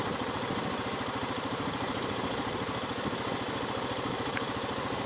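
A vehicle engine idling steadily, with an even, rapid low pulse.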